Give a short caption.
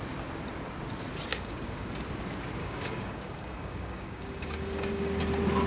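Steady background of street traffic with a couple of sharp clicks.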